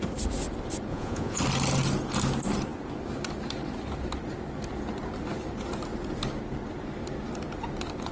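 Small model buses being handled and shifted on a tabletop: a few light clicks, then a brief scraping rustle with sharp clicks about two seconds in, then faint scattered ticks.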